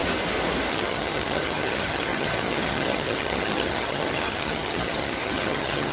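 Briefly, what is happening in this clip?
Steady splashing and pouring of water spilling from the buckets of a turning wooden water-lifting wheel onto the ground below.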